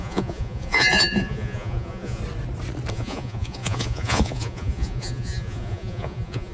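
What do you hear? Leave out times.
Kitchen handling noises.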